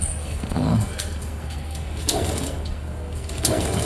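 Folding metal scissor gate of an old cage lift being pulled by hand, giving a few short clicks and rattles over a steady low hum.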